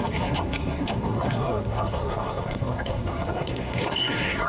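Waterfowl calling across the reservoir: many short calls scattered through, with two louder calls about four and four and a half seconds in.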